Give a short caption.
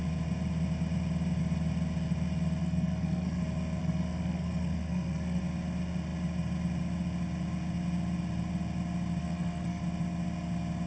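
Single-engine piston airplane's engine and propeller running steadily in cruise, a constant droning hum heard from inside the cockpit.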